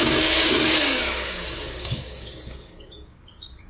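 Electric hand mixer whisking egg-and-sugar batter in a stainless steel bowl as melted butter is poured in; about half a second in it is switched off and its motor winds down with a falling whine. Faint small birds chirp near the end.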